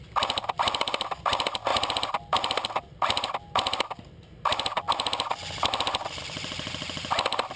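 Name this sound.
airsoft gun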